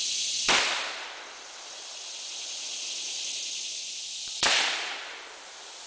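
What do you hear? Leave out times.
Four rifle shots from a Savage Model 11 Lightweight Hunter bolt-action rifle in 6.5mm Creedmoor, each a single sharp crack.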